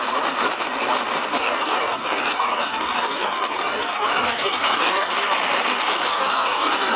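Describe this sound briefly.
Steady hiss and static from a portable radio's speaker, with no clear programme audio.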